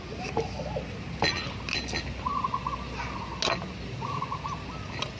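Kitchen knife cutting through raw carrot onto a wooden chopping board: a few sharp knocks. Between them, a bird calls quietly in short wavering phrases.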